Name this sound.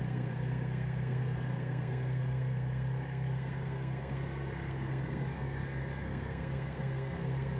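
motorcycle engine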